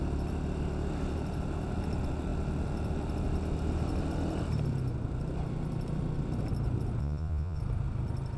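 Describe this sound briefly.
Honda CG 125's single-cylinder four-stroke engine running as the motorcycle is ridden, with road noise.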